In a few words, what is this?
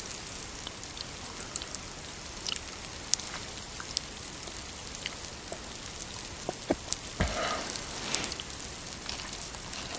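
crackling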